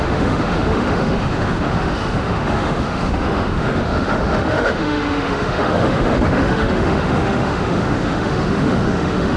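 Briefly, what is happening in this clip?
Steady wind rush on the microphone of a camera carried on a moving motorcycle, blended with the drone of engine and tyre noise in traffic.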